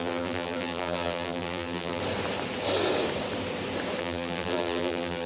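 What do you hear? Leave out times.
River water running steadily.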